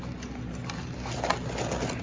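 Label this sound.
shaved ice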